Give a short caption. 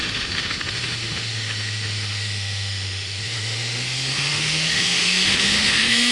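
Motorcycle engine running under way.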